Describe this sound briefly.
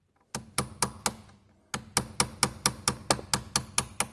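Light, sharp metal-on-metal taps of a hammer on a punch set in the head of a steering-lock safety shear bolt, knocking the headless bolt round to unscrew it: four taps.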